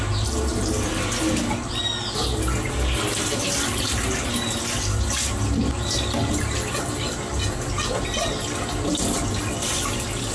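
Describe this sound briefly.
Tap water running into a stainless-steel sink while a glass vase and plant stems are rinsed, with a few sharp knocks of glass against the sink. Birds chirp faintly several times in the background.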